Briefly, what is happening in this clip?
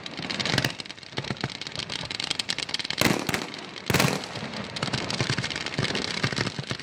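Aerial firework shells bursting in rapid volleys of sharp bangs with crackle.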